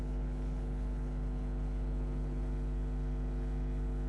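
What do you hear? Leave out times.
Steady low electrical hum with a buzzy edge, unchanging; no sound of play is heard.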